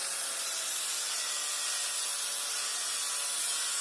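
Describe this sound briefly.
Electric angle grinder with a sanding disc running steadily while sanding wood: a constant hiss of the abrasive on the wood over the motor's whine, whose pitch wavers slightly as the disc is pressed into the work.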